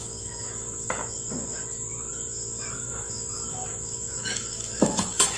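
Crickets chirping steadily in the background. A faint knock comes about half a second in, and a quick cluster of light knocks and clatter near the end.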